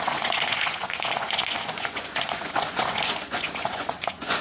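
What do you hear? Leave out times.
Dry Post Nilla Banana Pudding cereal pieces poured from a plastic bag into a plastic bowl.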